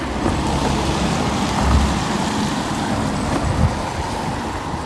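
A car driving past on a wet road, its tyres hissing, loudest about two seconds in and fading after.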